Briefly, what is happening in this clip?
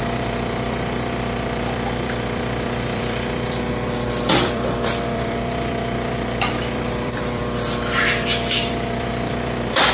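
Dishes and utensils clicking and knocking now and then during a meal, over a steady electrical hum.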